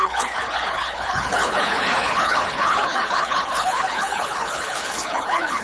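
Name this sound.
laughter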